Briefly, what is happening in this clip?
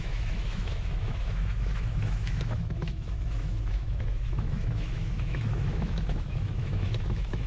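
Wind buffeting the microphone over the rumble and rattle of an MS Energy X10 electric scooter riding offroad on a forest trail, with scattered knocks from the rough ground.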